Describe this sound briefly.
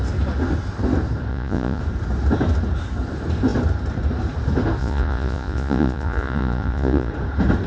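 JR 211 series electric train running, heard from inside the front car.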